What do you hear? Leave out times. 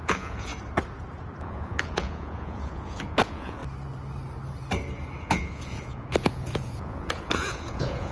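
Skateboards rolling on concrete, the urethane wheels giving a steady rumble, broken by many sharp clacks of boards popping, hitting the ground and landing.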